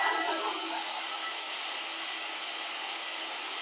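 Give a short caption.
Shop vac running steadily with a faint whine, sucking dust through its hose nozzle.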